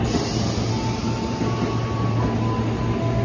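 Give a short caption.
JR 205 series electric commuter train pulling out of the station and running past on the rails: a low hum and wheel rumble, with motor tones that step up in pitch as it gathers speed.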